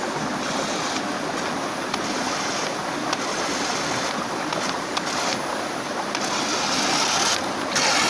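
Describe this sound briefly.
Steady rush of a small river with little waterfalls, with a few short surges of brighter hiss and scattered sharp clicks.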